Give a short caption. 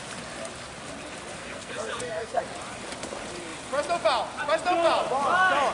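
Spectators shouting and calling out over one another during a water polo game, with players splashing in the pool.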